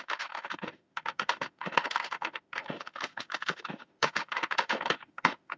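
Typing on a computer keyboard: rapid key clicks in quick bursts, with short pauses between words.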